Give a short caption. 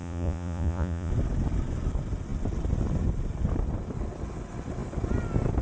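Motorcycle-sidecar tricycle on the move: its small motorcycle engine running steadily, mixed with wind buffeting the microphone and the rattle of the ride.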